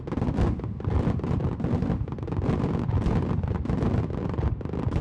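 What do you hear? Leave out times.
Star mine barrage of aerial firework shells: rapid, overlapping bursts and booms that thicken into a continuous wall of explosions.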